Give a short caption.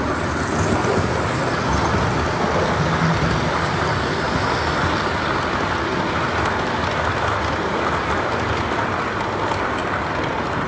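Liliput model train, the ÖGEG 52.1198 steam locomotive model hauling green passenger coaches, running along the layout's track: a steady rolling rattle of small wheels on model rails, with fine clicks throughout.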